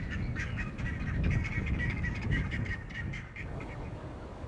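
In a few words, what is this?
bird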